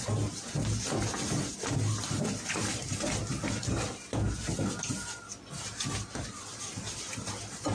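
Hands kneading and rounding a ball of bread dough on a floured stainless-steel counter: quiet, irregular thumps and rubbing, about one or two a second.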